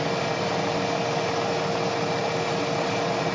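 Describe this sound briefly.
CNC milling machine cutting thin aluminium plate with an end mill: the steady, unbroken whir and hiss of the spindle and the cut, with a steady hum under it.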